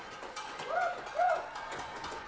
158 Tudor Road - Clapping In Support Of NHS Workers 8pm - 02.04.20, Tudor Road, Hackney, London.
The whole country went outside at 8pm this evening (and the same time last Thursday) to clap and make some noise in support of workers in the National Health Service. With many thanks and love to all who are risking their own health and lives to take care of those amongst us who are sick during this time of Pandemic.